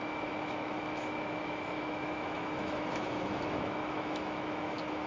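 Steady road noise heard inside a moving vehicle's cabin at highway speed, with a constant hum under it.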